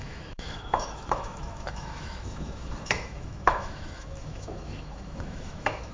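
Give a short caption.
Wooden spoon stirring curd rice in a glass mixing bowl: irregular taps and light clinks of the spoon against the glass.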